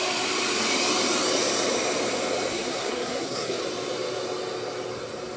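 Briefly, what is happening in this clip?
Shop-Vac wet/dry vacuum running steadily, its hose hooked to the truck's air inlet, sucking wood gas through the gasifier to prime it before the engine is started.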